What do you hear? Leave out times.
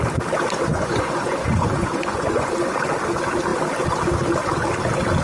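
Shallow river water flowing and trickling steadily.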